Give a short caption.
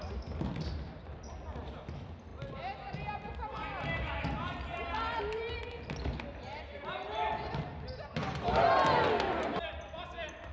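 Futsal game play in a sports hall: players calling out and the ball being kicked and bouncing on the hard court floor.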